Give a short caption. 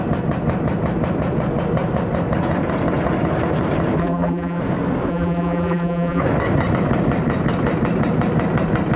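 Hydraulic breaker on a Caterpillar 336F excavator hammering concrete in rapid, steady blows, with the excavator's diesel engine running under load. The hammering pauses and changes briefly a couple of times as the chisel is reset.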